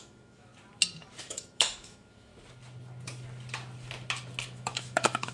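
Kitchen handling sounds: a few sharp knocks and clinks as a small glass syrup bottle is handled and set down on a wooden counter, then from about three seconds in a quick run of small plastic clicks and crackles as a plastic sour cream tub is picked up and opened.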